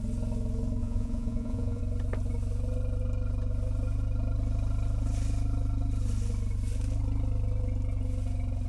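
Asian elephant rumble: a loud, deep, steady call with a stack of low harmonics, starting a moment in and holding without a break.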